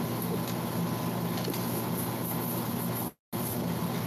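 Steady low hum of a running machine with a faint hiss, and a brief total dropout of the sound about three and a half seconds in.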